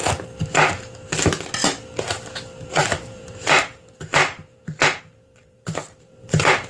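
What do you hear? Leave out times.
Chef's knife slicing a green bell pepper into long strips on a cutting board.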